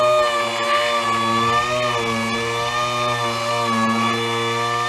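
Air-powered random orbital sander running against a pickup truck door, sanding down body filler: a steady whine whose pitch wavers slightly and rises briefly near the end.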